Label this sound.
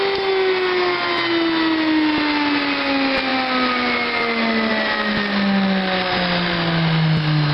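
angle grinder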